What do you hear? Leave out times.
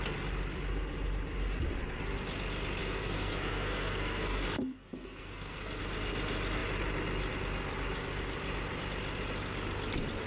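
A DAF eight-wheel grab lorry's diesel engine idling steadily, with a few brief drops in level.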